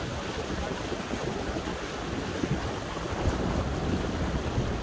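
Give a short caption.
Suzuki Jimny JB74's front tyre ploughing through a shallow river, water rushing and splashing steadily against the wheel and body.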